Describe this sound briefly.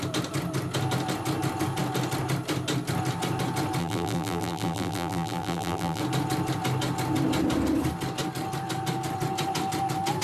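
CNY portable embroidery machine stitching.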